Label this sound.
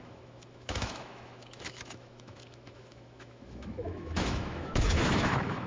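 shotgun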